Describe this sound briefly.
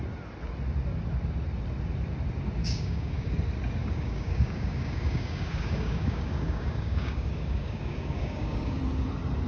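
Steady low rumble of vehicle engines at a car-ferry landing as cars drive off the ferry, with wind on the microphone.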